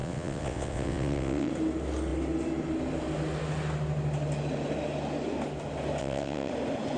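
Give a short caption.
Vietnam Railways D20E diesel locomotive passing close.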